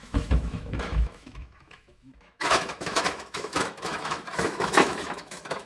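Rummaging through a low kitchen cupboard: pots, pans and other items clattering and knocking in quick succession, starting suddenly about two and a half seconds in. Before that, a couple of soft low thumps.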